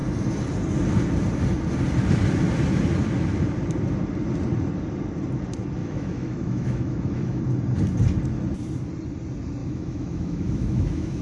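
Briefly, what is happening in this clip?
Steady engine and tyre drone heard inside a car cruising on a highway.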